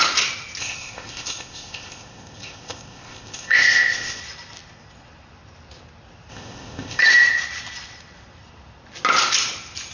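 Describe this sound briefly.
Metal baseball bats striking balls held on batting trainers.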